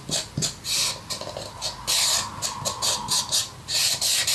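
Fingers rubbing along silver washi tape to press it down onto the edge of a small wooden crate: a few faint, short rubbing swishes with small ticks between them.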